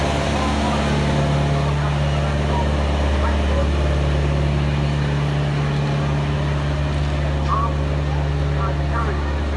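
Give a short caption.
Diesel engine of a one-third scale Flying Scotsman replica miniature locomotive idling at a steady low drone, with people chatting in the background.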